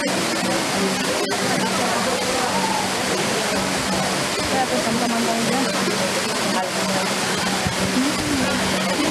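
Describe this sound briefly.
Waterfall pouring into a rock pool close by: a steady, unbroken rush of falling water, with people's voices chattering over it.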